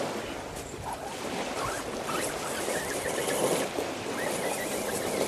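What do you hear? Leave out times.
An electric RC crawler's motor and drivetrain whining faintly and steadily as the truck creeps along a steep clay bank, over a steady wash of wind and water noise.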